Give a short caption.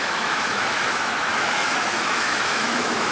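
Container freight train hauled by an SBB Cargo E484 electric locomotive passing at speed: a steady, loud rush of wheels on rails and displaced air.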